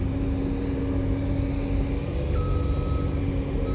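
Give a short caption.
Diesel engine of a heavy construction vehicle running steadily.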